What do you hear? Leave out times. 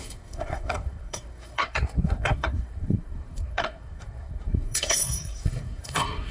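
Irregular metal clinks and knocks as a podger bar is worked against a car's lower suspension arm to line up its bolt holes, over low scraping and handling noise.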